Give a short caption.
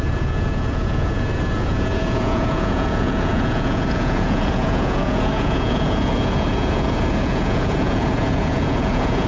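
Helicopter engine and rotor noise heard from inside the cabin in flight: a steady drone with a low rumble and a few steady whining tones.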